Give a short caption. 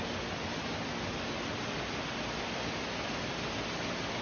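Cigarette-making and packing machinery running: a loud, steady mechanical rush with a low hum underneath.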